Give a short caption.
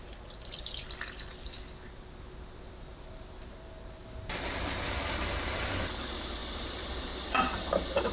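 Wooden spatula stirring chopped vegetables in an earthenware pot, with irregular knocks and scrapes against the pot.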